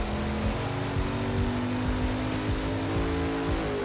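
Chevrolet Performance LSX 376-B15 twin-turbo V8 at full throttle under load on a chassis dyno. It runs loud, its pitch climbing slowly through the pull.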